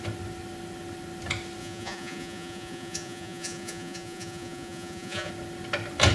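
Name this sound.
computer case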